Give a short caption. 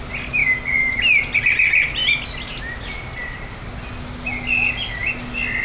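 Ambient wetland sound.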